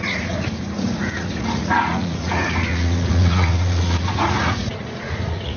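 Whole spices sizzling in hot oil in a clay pot, a steady hiss that grows louder as they are stirred, with short scrapes of the spoon against the pot; the hiss drops off abruptly about four and a half seconds in.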